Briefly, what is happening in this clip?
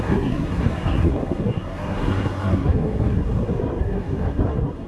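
Kubota DC-70 Plus combine harvester running steadily.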